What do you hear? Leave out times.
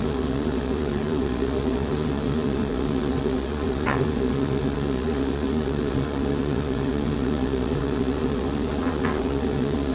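A small electric motor running with a steady, even hum made of several low tones.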